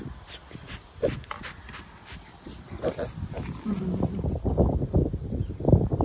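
A farm animal making several short calls over rustling, with louder low rumbling and handling noise building in the second half.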